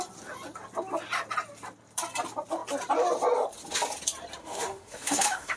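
Native (deshi) chickens clucking, with short rustling and knocking sounds in between.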